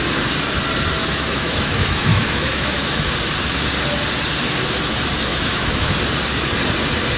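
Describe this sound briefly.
N700 series Shinkansen passing through a station over a steady spray hiss from the snow-melting track sprinklers.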